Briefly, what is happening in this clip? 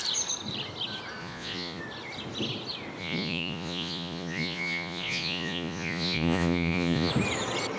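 Garden birds chirping and singing, many short calls overlapping.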